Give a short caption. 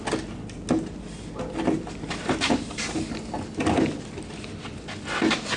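Scattered knocks and clicks as a metal windshield top rail is worked onto a Willys MB windshield's glass and rubber seal.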